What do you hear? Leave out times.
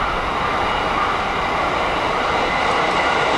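JR East E257 series electric multiple unit passing through a station without stopping.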